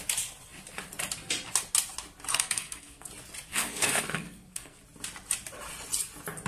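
Irregular clicks and light clatter from a CRT TV power-supply circuit board and multimeter test leads being handled and shifted on a workbench.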